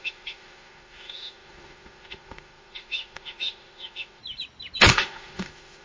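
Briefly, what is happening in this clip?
Small birds chirping in short high notes.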